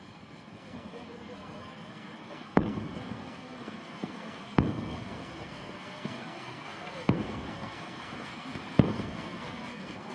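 Fireworks: four loud bangs about two seconds apart over the steady hiss of a ground fountain of sparks.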